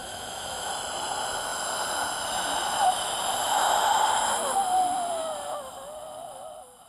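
A woman crying: sighing breaths and a wavering whimper that falls in pitch through the middle. Under it a hiss with a high ringing swells and then fades out near the end.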